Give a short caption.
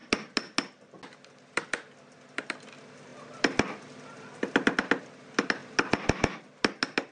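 Wooden mallet striking a steel chisel in rapid bursts of sharp knocks with short pauses between, chopping out a joint in a wooden board.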